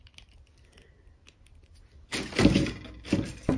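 About two seconds of near silence, then a second or so of clicking and clattering with a shorter rattle after it: a hard plastic action figure and its accessories being handled and picked up off the table.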